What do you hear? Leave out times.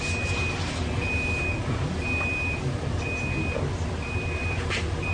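Hospital equipment alarm beeping.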